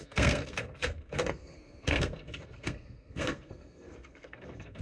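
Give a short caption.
Caravan wardrobe door being handled and pushed shut: a string of separate wooden knocks and clicks.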